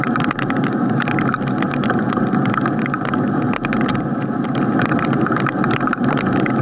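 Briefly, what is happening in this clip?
Rain heard from inside a sealed waterproof action-camera housing: a steady muffled rush with many sharp ticks of raindrops striking the case.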